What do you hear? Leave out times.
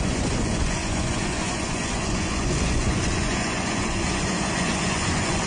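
Dewulf Kwatro self-propelled harvester lifting chicory roots, its engine and lifting machinery running with a loud, steady mechanical noise.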